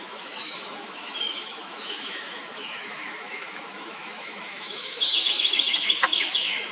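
Birds chirping and calling over outdoor background noise, the chirping growing denser and louder for a couple of seconds past the middle, with one sharp click during it.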